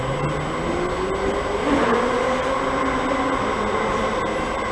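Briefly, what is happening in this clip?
Southeastern electric multiple-unit train moving through the station.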